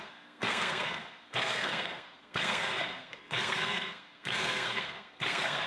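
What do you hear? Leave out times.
Electric food processor pulsing on soaked chickpeas and herbs.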